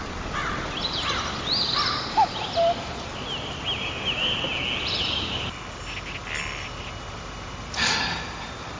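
Wild birds chirping and calling, a busy run of short high chirps with a few lower two-note calls, over a faint outdoor hush. About two-thirds of the way through the birdsong stops and a quieter, still room tone follows, with one brief soft noise near the end.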